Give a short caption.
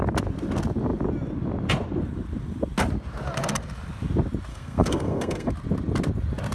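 Skateboard wheels rolling with a continuous low rumble, broken by many sharp clacks of the board popping, landing and striking ramp edges.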